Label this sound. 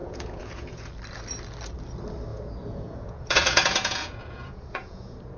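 handling noise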